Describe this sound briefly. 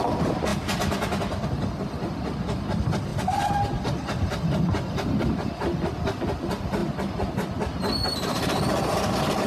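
Narrow-gauge steam train heard from a carriage while under way: the wheels clatter over the rail joints in quick, irregular clicks and knocks over a steady rumble.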